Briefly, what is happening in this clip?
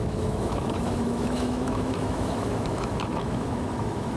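Wind rushing over the microphone and road rumble while riding a Xiaomi M365 Pro electric scooter: a steady, loud noisy rush heaviest in the low end, with faint humming tones coming and going.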